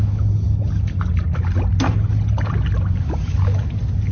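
A hooked fish being reeled in to a pier: irregular small clicks and knocks from the rod, reel and tackle, with light splashing of water, a sharp click about two seconds in, over a low steady rumble.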